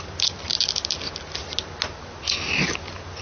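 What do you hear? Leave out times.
Hook knife slicing curls of wood out of a wooden spoon bowl: short, crisp scraping cuts that come in irregular bursts of several strokes.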